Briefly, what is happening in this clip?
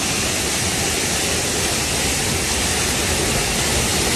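Loud waterfall.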